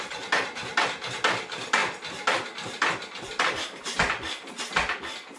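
1920s 2-horsepower Headless Witte hit-and-miss engine turning over after being cranked, with a sharp metallic clack about twice a second.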